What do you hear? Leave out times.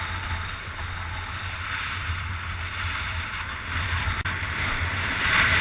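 Wind rushing over the microphone with a steady hiss during a snow-kite ski run, with a deep rumble underneath.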